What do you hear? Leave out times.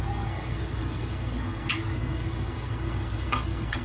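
A steady low background hum, with a few light clicks of a spoon against a glass baking dish while curd is spread over the bhallas.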